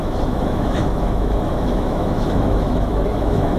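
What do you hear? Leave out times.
Steady rumble and murmur inside the carriage of a Chinese-built CSR electric multiple unit.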